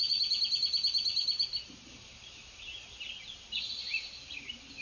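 Small songbirds from a bird-watching video playing on a TV: a fast, high trill of about ten notes a second for two seconds, then fainter scattered chirps and short runs of notes.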